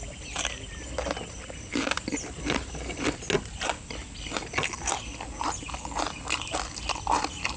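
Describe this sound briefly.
A person chewing and crunching crisp raw green vegetables close to the microphone, with an irregular run of wet bites and crunches.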